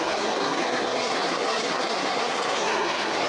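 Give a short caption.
New York City Subway train pulling out of a station.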